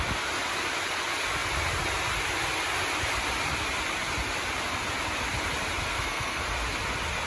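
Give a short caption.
Heavy rain pouring down steadily, an even hiss of rain on windows and a glass canopy roof.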